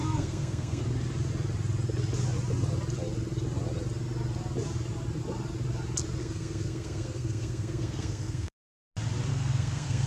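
A steady low engine hum, like a motor idling nearby, at an even level, cutting out abruptly for a moment near the end.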